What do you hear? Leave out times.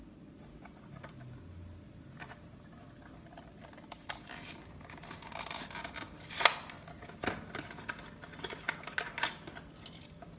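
A Hot Wheels blister pack being torn open by hand: the plastic blister and card backing crackle and snap in a run of sharp clicks.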